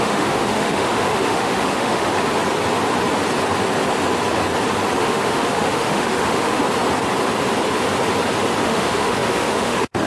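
A rocky stream and small waterfall running steadily: an even, unbroken hiss of water.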